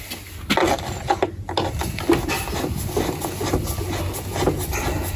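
Hand screwdriver driving a screw through a wooden sign into a wooden stable door, with scattered knocks and light scraping as the sign is held against the boards; the loudest knock comes about half a second in.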